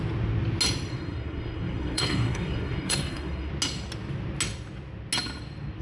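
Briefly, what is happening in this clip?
Metal tool clinking against the steel housing of a Toyota Kijang power steering rack being dismantled.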